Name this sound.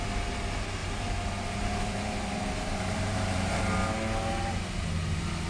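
race car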